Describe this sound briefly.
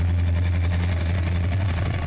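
Class 68 diesel-electric locomotive's Caterpillar V16 diesel engine running steadily at idle.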